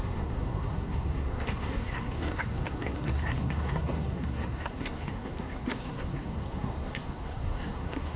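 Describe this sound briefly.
A man chewing and gnawing spicy stir-fried duck meat off the bone, with scattered small mouth clicks and smacks over a steady low hum.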